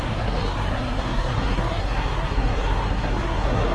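Semi truck's diesel engine running under a steady rushing noise as the tractor-trailer backs slowly, heard from a microphone mounted outside the cab.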